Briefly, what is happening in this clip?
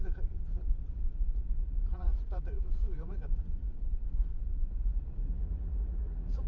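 Steady low rumble of a vehicle driving on a road, engine and tyre noise.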